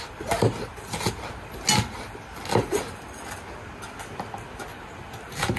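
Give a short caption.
Kitchen knife slicing bell peppers on a wooden cutting board.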